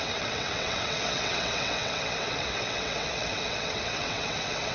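F-35 fighters' jet engines idling on the ramp: a steady hiss with a faint high whine.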